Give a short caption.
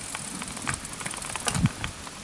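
Mountain bike rolling over a loose gravel track: quiet, irregular clicking and crunching of small stones under the tyres.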